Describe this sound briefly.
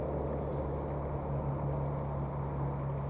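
A steady low mechanical hum that holds a constant pitch without rising or falling.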